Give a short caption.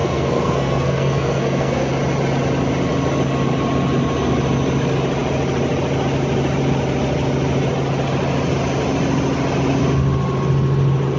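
Helicopter engine and rotor running steadily through take-off, heard from inside the cabin, with a strong steady low hum.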